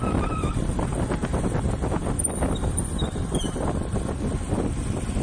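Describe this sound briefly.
Steady road and wind noise of a vehicle being driven along a road.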